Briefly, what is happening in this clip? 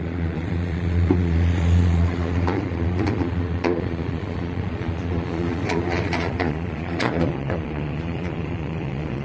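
Outdoor background noise at a classic car meet.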